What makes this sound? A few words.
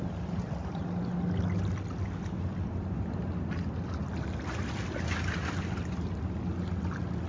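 boat engine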